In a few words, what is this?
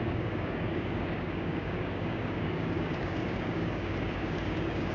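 street noise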